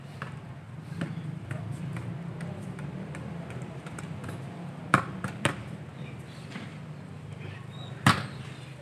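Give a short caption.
A football being kicked: a few sharp thuds.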